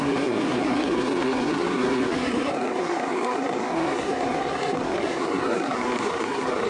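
A small river boat's petrol outboard motor runs at a steady cruising speed, heard from on board as a constant drone. Its tone shifts slightly about two and a half seconds in.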